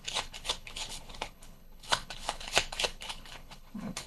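A deck of oracle cards being shuffled by hand: a quick, uneven run of light card flicks and slaps, with a brief lull in the middle.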